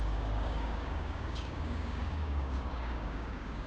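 Outdoor street background noise: a steady low rumble like road traffic, with a brief high squeak about one and a half seconds in.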